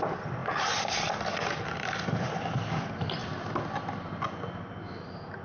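A page of a picture book being turned and the book handled: paper rustling with a few light ticks and taps, dying away to near quiet toward the end.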